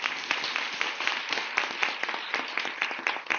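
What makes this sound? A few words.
applause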